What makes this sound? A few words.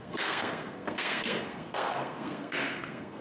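fight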